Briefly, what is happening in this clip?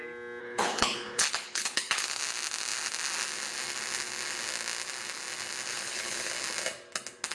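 MIG welding arc on a steel pipe coupon.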